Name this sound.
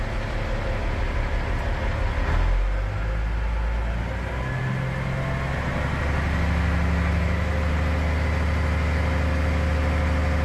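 diesel engine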